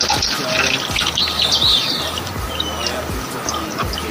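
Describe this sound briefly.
Dry corn husk flowers and their wire stems rustling and crackling as they are handled and pushed into a pot.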